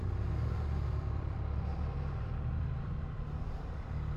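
Can-Am Spyder F3 Limited's Rotax 1330 three-cylinder engine running steadily at low revs, an even low drone with no change in pitch.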